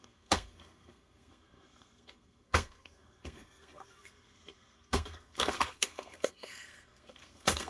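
Partly filled plastic water bottle being flipped and landing with sharp thuds, four of them about two to three seconds apart, with a short clatter of smaller knocks between the third and fourth.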